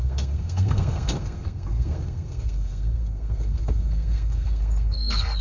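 A 200 Series Toyota Landcruiser creeping along a narrow bush track, heard from inside the cabin as a steady low rumble, with scattered clicks of branches striking the body. About four and a half seconds in, a branch drags along the side with a high, wavering screech: the scrub scraping the paintwork that leaves bush pinstripes.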